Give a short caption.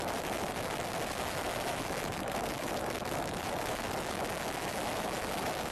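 Onboard sound of a Honda Deauville NT650V motorcycle riding at steady speed: a loud, constant rush of wind over the microphone mixed with engine and road noise.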